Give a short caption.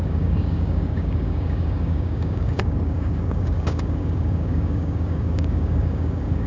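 Green minibus engine idling while the bus stands still, a steady low hum.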